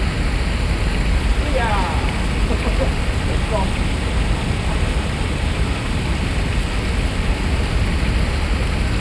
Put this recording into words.
Traffic Sound, Standing estuary, The sound of water, Angler, Running sound, Bicycle through, Environmental sounds, Binaural recordings